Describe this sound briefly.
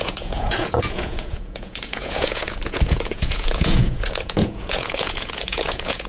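Clear plastic bag crinkling and rustling as it is opened and pulled off a device.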